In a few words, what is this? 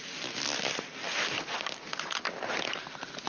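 handling noise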